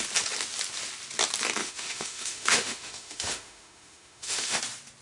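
Bubble wrap crinkling and crackling as it is pulled off and handled, in irregular bursts with a short lull a little past the middle.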